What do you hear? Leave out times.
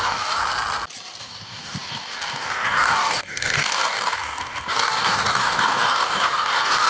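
Plastic toy crane truck pushed by hand along a rough concrete wall top: its plastic wheels rolling and scraping with a steady gritty rattle, in several long pushes with short pauses between them.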